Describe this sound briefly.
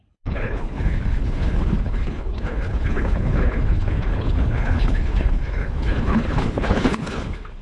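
Mountain bike ridden fast down a rough forest trail, heard from a camera on the bike or rider: loud rumbling wind noise on the microphone with the rattle and clatter of the bike over roots and dirt.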